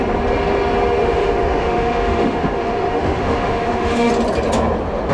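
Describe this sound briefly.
Hankai Tramway Mo 161 tram running, heard from inside the car: its nose-suspended traction motors and gears give a steady whine under power, over the rumble and clicking of the wheels on the rails.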